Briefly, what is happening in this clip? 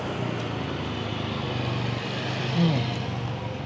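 Road traffic going past.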